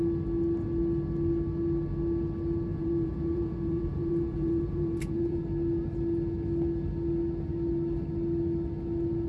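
Airliner cabin noise while the jet taxis after landing: a steady rumble from the idling engines with a constant hum running through it. A short click sounds about four and a half seconds in, and a faint higher tone stops at the same moment.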